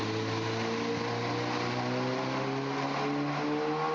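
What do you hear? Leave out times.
A modified car's engine heard from inside the cabin, revving up and down quickly.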